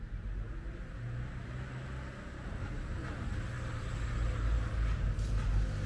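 Low rumble of a road vehicle with tyre hiss, growing steadily louder as it approaches.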